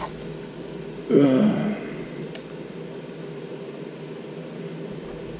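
Steady low electrical hum, with two faint ticks, while the voltage knob of a bench DC power supply is turned up. About a second in, a short murmur from a voice lasts about half a second.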